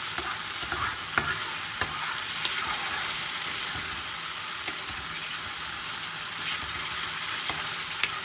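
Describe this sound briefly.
Thick curry sauce sizzling steadily as it cooks down in a karahi.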